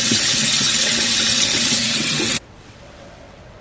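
Bathroom faucet running into a hammered copper sink, with splashing as water is scooped up to rinse a face. The flow stops suddenly about two and a half seconds in, leaving faint room tone.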